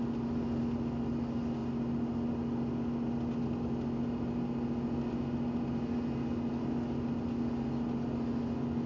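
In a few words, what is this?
bus engine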